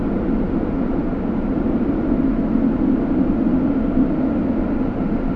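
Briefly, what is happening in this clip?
Running sound of a Saitama Railway 2000 series subway train with Mitsubishi IGBT-VVVF drive, heard from inside the car in a tunnel: a steady rumble of wheels and motors with a faint even whine.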